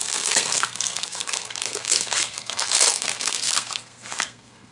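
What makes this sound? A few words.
foil wrapper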